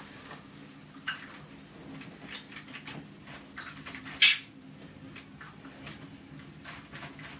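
Fingers tapping and swishing water in a shallow plastic bird-bath dish: a run of small light taps and ticks, with one louder splash about halfway through.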